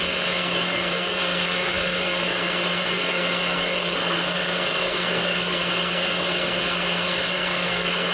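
Nutribullet blender running steadily, blending a smoothie with frozen raspberries, then cutting off shortly before the end.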